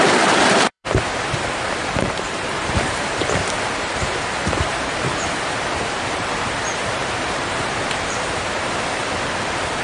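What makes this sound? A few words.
stream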